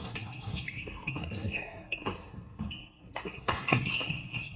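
Badminton rally on a wooden sports-hall floor: sharp racket hits on the shuttlecock, one right at the start as a player smashes overhead, with repeated short high squeaks of court shoes on the floor between the shots.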